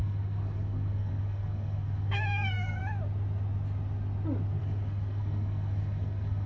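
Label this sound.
cat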